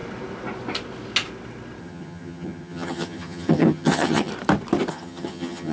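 Cardboard boxes of trading cards being handled on a table: two faint clicks, then from about four seconds in a quick run of sharp knocks and rustles as boxes are moved.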